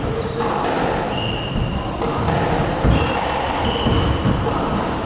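Squash rally: the ball thudding off the walls and rackets, the loudest hit about two and a half seconds in, with several short high squeaks of shoes on the wooden court floor.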